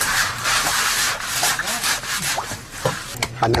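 Coarse scraping and rustling as hands dig through a woven sack of loose material, loudest in the first second and a half. A few sharp knocks follow toward the end.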